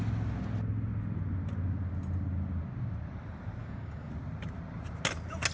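Low, steady rumble of stunt-scooter wheels rolling on concrete, easing off about halfway through. Near the end come a few sharp clacks of the scooter hitting the ground.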